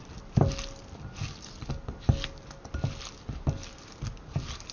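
Irregular knocks and clinks of kitchen utensils, about eight in five seconds, several of them leaving a short ringing tone.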